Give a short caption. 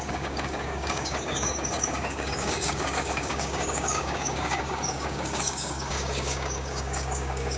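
Komatsu D31P bulldozer's diesel engine running steadily under work, with scattered metallic squeaks and clanks of its steel tracks.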